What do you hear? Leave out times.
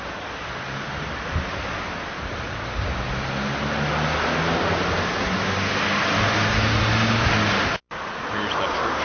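Street traffic.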